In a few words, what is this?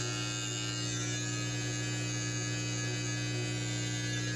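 beard trimmer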